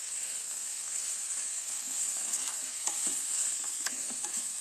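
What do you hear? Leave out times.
Shredded cabbage and prawn masala sizzling in a hot frying pan while being stirred, a steady frying hiss with the metal utensil scraping and clicking against the pan now and then.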